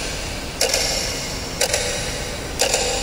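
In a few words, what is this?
clock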